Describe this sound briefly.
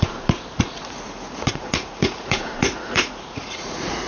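Hand auger being turned back out of a bore in a green beech branch: short rasping strokes of wood rubbing on wood.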